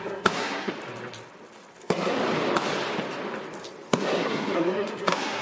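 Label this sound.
fireworks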